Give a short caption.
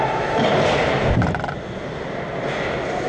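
Ice hockey play echoing in an indoor rink: skate blades scraping the ice.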